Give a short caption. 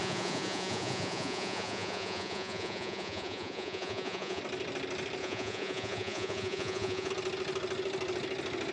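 Swaraj 735 FE tractor's three-cylinder diesel engine running steadily, with a steady hum. Its valve tappets have just been reset, and the loud tappet clatter it used to make is gone: the running is smooth.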